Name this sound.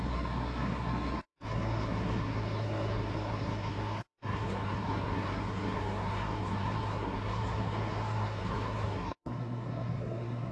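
tractor engine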